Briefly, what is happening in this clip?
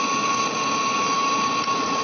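Brazing torch flame hissing steadily with a steady high whistle, held on the copper charging-pipe joint of a refrigerator compressor while the pipe is brazed on.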